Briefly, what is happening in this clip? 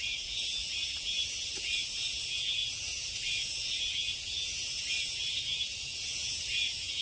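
Dense chorus of summer insects in forest, a steady high-pitched buzzing and trilling that pulses slightly without pause.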